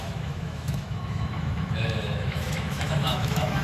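A man speaking to an audience in a hall, over a steady low rumble.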